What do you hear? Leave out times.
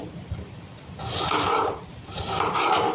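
Food-packing handling noises: on-and-off rustling and rubbing with light knocks of plastic containers and packaging.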